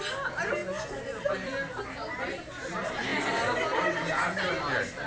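Classroom chatter: many students talking over one another at once while working problems, with no single voice standing out. It grows louder about halfway through.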